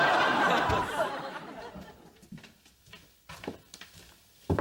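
Studio audience laughing, dying away over the first two seconds. A few faint knocks follow, then a sharper thump near the end.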